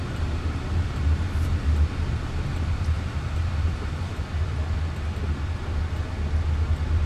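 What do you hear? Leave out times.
Road and tyre noise inside the cabin of a Jaguar I-Pace electric car driving on a city road.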